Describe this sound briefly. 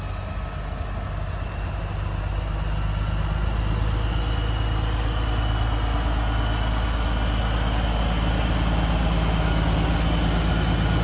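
Heavy diesel engine of a Kenworth W900L semi truck pulling out.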